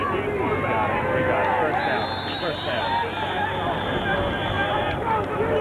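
Many voices talking and calling out at once, an overlapping babble of spectators with no single voice clear.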